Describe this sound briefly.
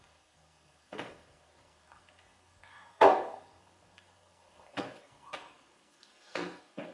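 A series of about eight short knocks and clinks at a table.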